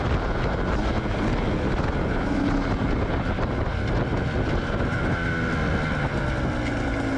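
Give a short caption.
KTM 125 SX two-stroke single-cylinder engine running hard under the rider.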